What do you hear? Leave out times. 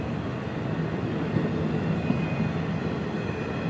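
An intermodal freight train's cars roll past with the continuous rumble and clatter of steel wheels on rail.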